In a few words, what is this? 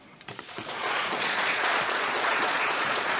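applause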